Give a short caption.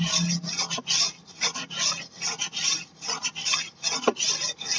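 Golok machete blade being stroked back and forth over the red, finer-grit side of a two-grit whetstone.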